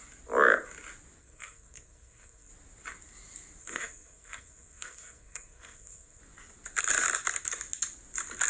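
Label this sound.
snack bag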